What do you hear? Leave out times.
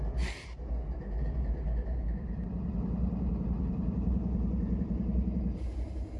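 Diesel-electric freight locomotives idling close by, a steady low rumble.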